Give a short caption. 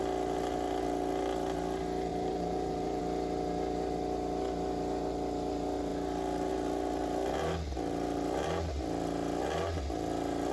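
KTM RC16 MotoGP bike's V4 engine running on a warm-up, steady at idle.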